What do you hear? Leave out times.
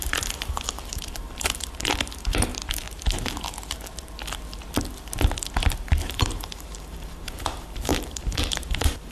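Silicone spatula folding and scraping thick whipped coffee mascarpone cream in a glass bowl.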